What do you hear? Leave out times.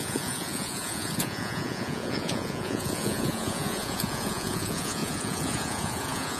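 Steady road noise while riding a bicycle past traffic: an even, low rumble of vehicles and wind with a few faint clicks.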